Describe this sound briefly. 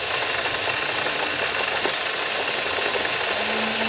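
Hot wire tip of a pyrography pen sizzling and scratching on pine wood in quick, short shading strokes.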